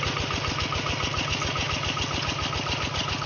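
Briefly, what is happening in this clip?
A tractor's engine running steadily with a rapid, even beat.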